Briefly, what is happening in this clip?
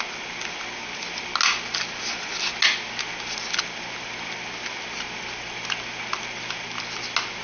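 Plastic thermostat-style CO2 meter housing being handled and fitted against its base: scattered light plastic clicks and taps.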